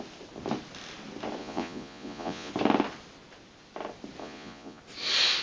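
A sleeping person's night noises picked up by a sleep-talk recorder app: soft mouth clicks and bedding movement, a short throaty sound about three seconds in, and a loud breathy exhale a little after five seconds.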